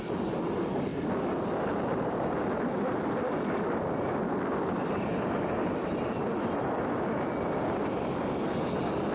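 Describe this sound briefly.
Jetboat's gas-turbine jet engine running at speed, a steady loud rush of jet noise with wind on the microphone.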